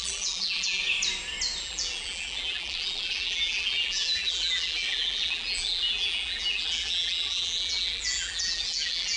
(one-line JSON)
{"title": "Grgar, Grgar, Slovenia - Grgar Slatna", "date": "2020-06-20 09:05:00", "description": "Birds in forest. Recorded with Sounddevices MixPre3 II and LOM Uši Pro.", "latitude": "46.01", "longitude": "13.66", "altitude": "357", "timezone": "Europe/Ljubljana"}